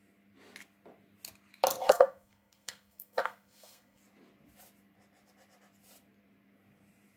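Paint marker caps clicking and markers knocking against the table as one marker is swapped for another, with a loud cluster of clicks about one and a half seconds in and a single sharp click about a second later. After that come faint ticks and scratches of the marker tip on paper.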